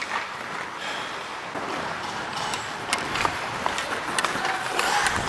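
Ice hockey skates scraping and gliding on the rink ice, with scattered sharp clicks of sticks and puck.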